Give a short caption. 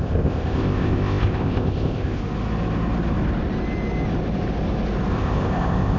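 1987 Yamaha 90 hp two-stroke outboard running at high speed pushing a jon boat, with wind buffeting the microphone.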